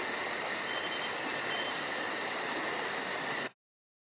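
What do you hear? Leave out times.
Forest ambience of insects chirping.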